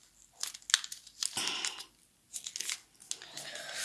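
A sheet of origami paper rustling and crackling as it is folded and pressed down, in several short spells with quiet gaps between them.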